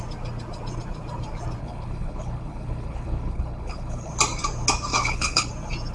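Small clicks and rattles, about half a dozen in quick succession a little over three and a half seconds in, as a shaker-topped spice jar is handled, over a low steady hum.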